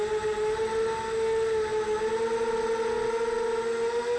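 Mini FPV quadcopter's electric motors and propellers whining, heard from the craft's own camera. The whine is loud and steady, wavering a little in pitch as the throttle changes.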